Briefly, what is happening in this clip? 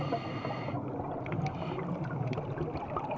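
Underwater ambience picked up through a camera housing.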